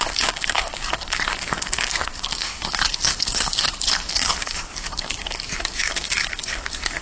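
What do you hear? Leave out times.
Pomeranian crunching and chewing small treats right at the microphone: a quick, irregular run of crisp crunches that goes on almost without a break.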